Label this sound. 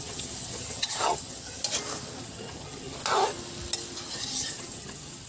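stirring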